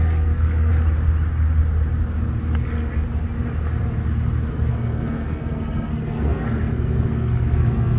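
Steady low hum of an engine running, growing a little louder near the end, with a faint click about three seconds in.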